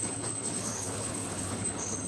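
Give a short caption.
SAN diesel locomotive passing and drawing away.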